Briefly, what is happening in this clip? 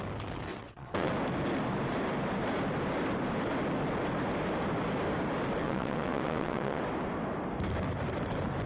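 Explosive demolition charges going off: a quick run of sharp bangs.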